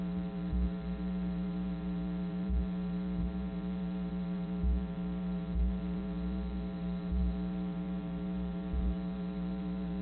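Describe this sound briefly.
Steady electrical mains hum with a stack of buzzing overtones, on a broadcast capture whose programme feed has dropped out.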